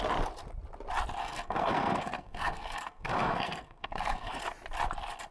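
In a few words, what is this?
air blow gun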